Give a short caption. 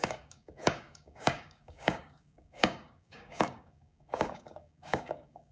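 Knife cutting through zucchini and knocking on a wooden cutting board, one slice at a time.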